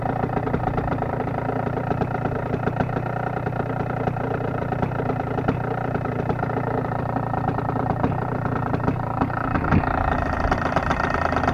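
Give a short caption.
Paramotor engine idling steadily.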